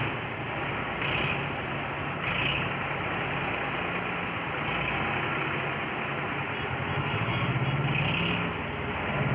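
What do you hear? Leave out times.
Massey Ferguson tractor's diesel engine running as it works the front loader.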